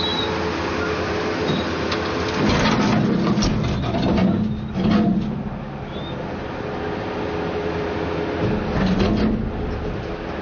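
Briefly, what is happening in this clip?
Loader engine running with a steady hydraulic drone while its bucket tips broken concrete slabs into a steel dump-truck bed. The slabs crash and scrape into the box several times.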